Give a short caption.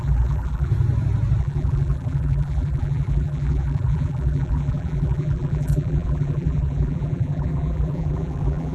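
Steady low drone of a semi-truck's diesel engine and road noise, heard inside the cab at highway speed.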